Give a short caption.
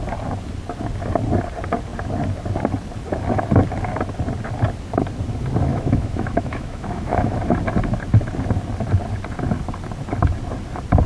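Muffled underwater sound through a GoPro's waterproof housing: a low rumble of moving water with frequent irregular small clicks and knocks.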